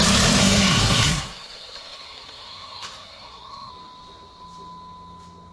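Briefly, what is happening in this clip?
Twin-turbo Viper V10 turned over on its starter without firing, in three cranks.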